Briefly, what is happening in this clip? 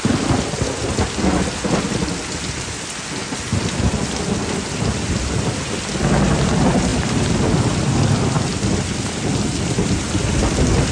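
Heavy rain falling. For the first two-thirds a loud low rumble rides over it, swelling and ebbing.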